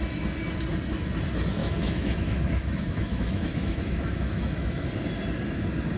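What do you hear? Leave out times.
CSX freight train's boxcars rolling past close by: a steady heavy rumble of wheels on rail, with high-pitched wheel squeal coming and going.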